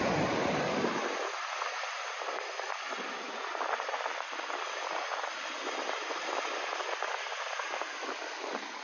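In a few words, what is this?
ocean waves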